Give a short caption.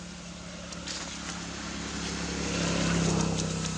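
A motor vehicle's engine passing by.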